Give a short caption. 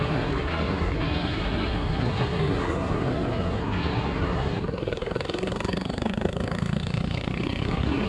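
Minibike engine running steadily while being ridden.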